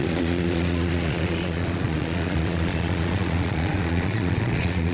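Steady low engine rumble of street traffic, with a brief high click near the end.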